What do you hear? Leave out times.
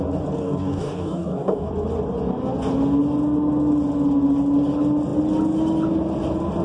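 NABI 45C-LFW transit bus under way, heard from inside: its Cummins Westport ISL G natural-gas engine and Allison B400R automatic transmission whine, rising in pitch as the bus gathers speed.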